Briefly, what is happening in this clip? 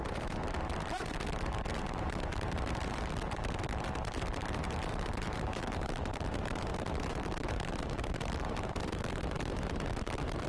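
Steady wind rush buffeting the microphone on a moving Kawasaki KRV 180 TCS motorcycle, with road and engine noise underneath.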